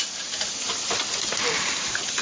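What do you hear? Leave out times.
A dog eating chicken from a pan on the floor: irregular wet chewing and crunching, with clicks and clinks as its teeth and snout knock the pan.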